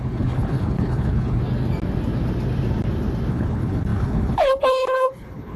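A short horn blast about four and a half seconds in: the pitch drops quickly, then it holds one steady note for under a second. Under it runs a steady low rumble and hum of machinery.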